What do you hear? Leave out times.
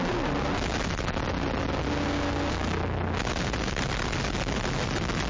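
Harsh noise wall: a dense, loud, unbroken wall of distorted electric guitar noise.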